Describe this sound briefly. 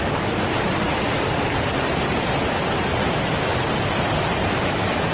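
Fast mountain river rushing over rocks, a steady roar of water running high with snowmelt.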